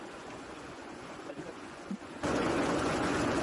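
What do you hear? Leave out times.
A small stream running, a steady rush of water.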